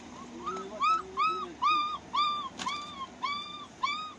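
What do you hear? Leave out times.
An animal whimpering in short, high, arched cries.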